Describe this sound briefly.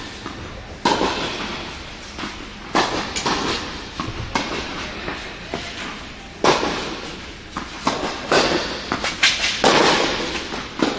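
Tennis balls struck by rackets and bouncing on an indoor hard court.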